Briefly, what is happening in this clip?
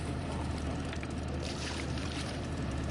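Party boat's engine running with a steady low drone, under a hiss of wind and water and a few light clicks.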